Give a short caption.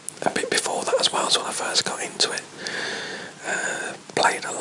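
A man whispering in short phrases with brief pauses between them.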